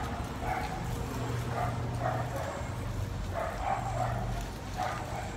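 Short animal calls, repeated about a dozen times at uneven intervals. A low hum comes in about a second in and fades near the end.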